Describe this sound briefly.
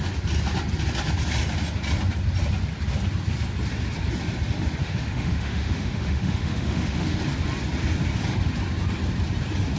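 Freight train of covered hopper cars rolling past, a steady low rumble with the clatter and clicks of wheels over the rails.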